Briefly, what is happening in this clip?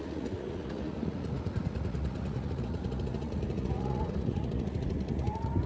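Wind buffeting the microphone of a moving scooter, with steady road and traffic noise and snatches of voices.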